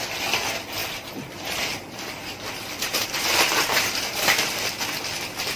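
Bubble wrap crinkling and rustling as it is pushed and folded into a handbag, in irregular spurts with quieter gaps between.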